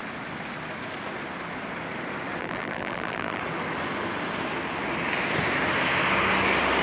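City street traffic noise, a steady wash of passing vehicles that grows louder from about five seconds in, when a low engine or motor hum joins as a large vehicle comes close.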